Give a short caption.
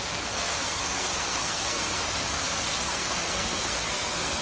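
Steady, unbroken rush of water from a small garden waterfall spilling over rocks, mixed with rainfall.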